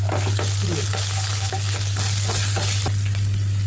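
Crushed garlic and whole spices sizzling in hot mustard oil, with a wooden spatula scraping and knocking against the pan as it stirs. A steady low hum runs underneath.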